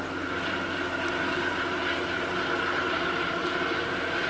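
Harbour tugboat's diesel engines running steadily, a low drone with a steady high whine over it.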